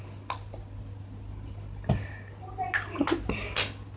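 Light plastic clicks and taps from handling a lipstick and small makeup containers: a couple of single clicks, then a quick cluster of them near the end.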